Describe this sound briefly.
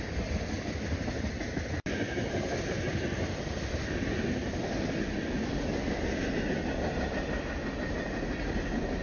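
Freight cars (tank cars and covered hoppers) rolling past close by: a loud, steady noise of steel wheels running on the rails.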